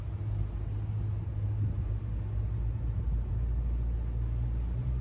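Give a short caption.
Motorboat engine running steadily at cruising speed, with water rushing along the hull.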